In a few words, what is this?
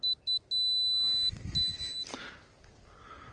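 laser receiver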